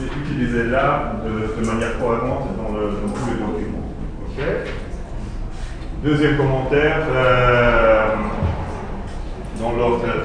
Quartier des Bruyères, Ottignies-Louvain-la-Neuve, Belgique - A course of legal matters
In the faculty of law, a course of legal matters.